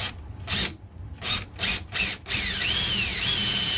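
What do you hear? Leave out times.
Cordless drill with a twist bit drilling through a carved wooden decoy head. There are a few quick trigger pulls.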